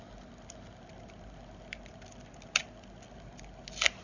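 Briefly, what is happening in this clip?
Cosmetic packaging being opened by hand: scattered crackles, clicks and tearing of the wrapping.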